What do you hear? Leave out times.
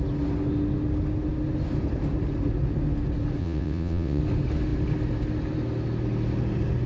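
Steady low drone of a car driving in city traffic, heard from inside the moving car.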